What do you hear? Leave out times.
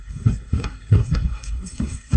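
A belt pulley worked off a compressor shaft by hand: a run of low clunks and small knocks as it slides off.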